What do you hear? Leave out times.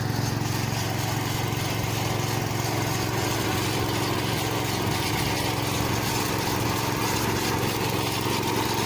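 Tractor engine running steadily while pulling a three-row corn planter across dry ground.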